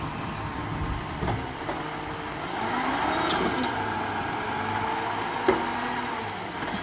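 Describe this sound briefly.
Mack automated side-loader garbage truck running, its engine rising and falling as the hydraulic arm lifts and empties curbside cans.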